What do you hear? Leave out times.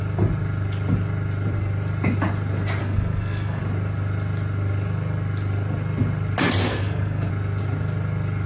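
Pneumatic nail gun driving nails into pine floorboards.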